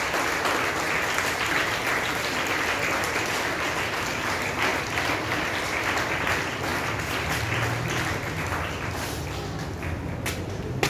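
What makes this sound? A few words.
applause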